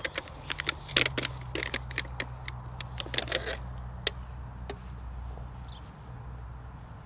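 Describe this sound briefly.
Hands squeezing seedlings out of a flexible black plastic module tray and pressing them into soil.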